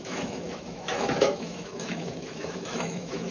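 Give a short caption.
Milk squirting in repeated jets into a metal pail as a cow is milked by hand.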